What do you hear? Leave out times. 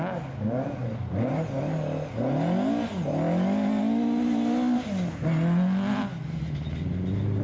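Ford Escort Mk2 rally car engine driven hard on loose gravel. Its note climbs and drops again and again through gear changes and lifts off the throttle.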